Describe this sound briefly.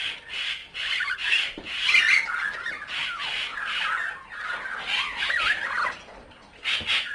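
Budgerigar chattering: a steady stream of fast, scratchy twittering and clicks.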